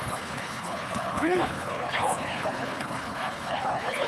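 Several people calling out across an outdoor sports field: short shouts from different voices overlapping over a low background babble, with a single sharp knock about a second in.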